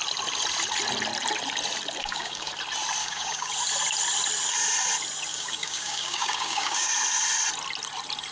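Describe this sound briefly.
Scuba diver breathing underwater through an open-circuit regulator.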